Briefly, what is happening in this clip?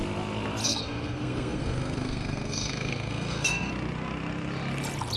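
A steady low background.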